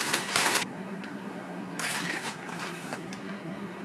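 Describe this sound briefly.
Kitchen sounds over a steady low hum.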